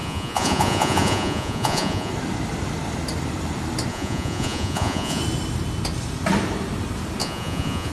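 Spiral bending machine running: a steady motor hum with intermittent metallic scraping and clatter as a metal profile is rolled through the forming rollers and curls into a ring.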